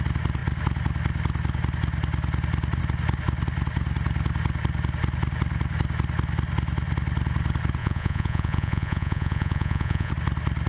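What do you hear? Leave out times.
2007 Buell XB9SX's air-cooled V-twin running steadily at a constant speed through a Penzl flap exhaust with the flap open, heard close at the tailpipe.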